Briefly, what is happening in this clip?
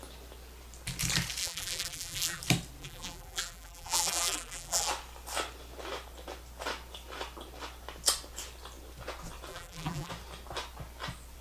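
Close-up mouth sounds of a person eating crispy fried chicken: repeated crunching bites, chewing and lip smacks.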